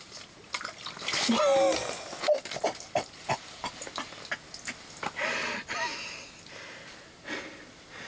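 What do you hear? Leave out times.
Burbot being landed through an ice-fishing hole: water splashing and scattered knocks and clicks of handling.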